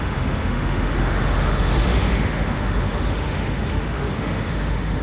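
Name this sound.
traffic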